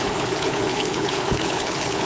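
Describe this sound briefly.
Rustling and light scattered knocks of cardboard egg crate flats being moved and handled in a roach bin, over a steady low hum.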